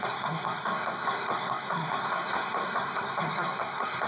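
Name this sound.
tire inflation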